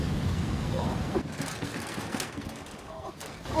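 Steady outdoor noise with faint voices in the background and a few light clicks, then a woman's voice near the end.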